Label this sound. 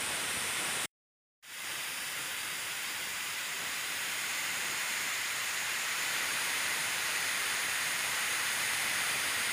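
hiss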